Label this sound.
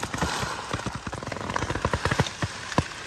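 tent fabric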